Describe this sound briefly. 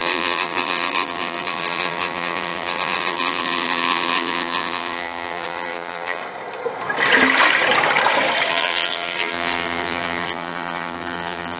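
Underwater scuba-dive sound through the camera.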